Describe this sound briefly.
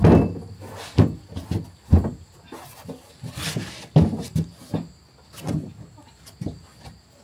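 Scattered knocks, taps and rubbing from a cut plastic barrel being pressed and shifted on a welded metal frame and tools being set down on it.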